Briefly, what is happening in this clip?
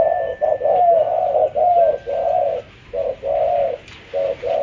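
Caged spotted dove cooing.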